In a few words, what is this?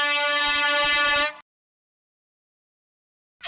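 air horn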